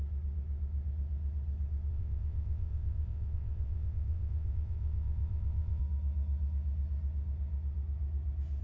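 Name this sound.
diesel locomotive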